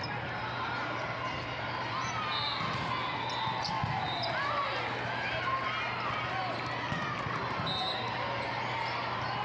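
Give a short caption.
Volleyballs being struck and hitting the floor, with sharp contacts scattered through a steady din of players' and spectators' voices in a large hall.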